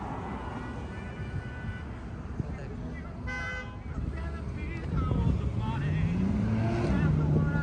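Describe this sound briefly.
City street traffic: a steady rumble of passing cars.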